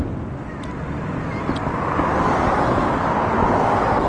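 Aerial fireworks: one sharp bang right at the start, then a steady rushing noise that swells over a couple of seconds and holds, with no distinct pops in it.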